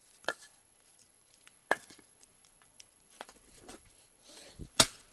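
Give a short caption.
An axe splitting firewood on a chopping stump.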